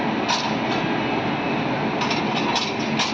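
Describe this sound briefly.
Indian Railways WAG-9 electric locomotive running with a steady rushing hum.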